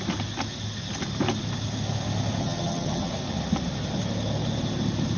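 Steady low outdoor hum or rumble with a steady high-pitched tone above it, and a few light clicks or crackles in the first second and a half.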